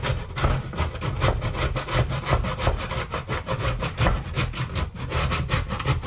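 Parmesan being grated by hand on a stainless-steel box grater: quick, even scraping strokes, about four a second.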